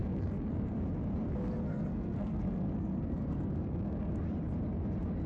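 Airbus A320 airliner climbing shortly after takeoff, heard from inside the passenger cabin: a loud, steady rumble of engine and airflow noise, heaviest in the low end.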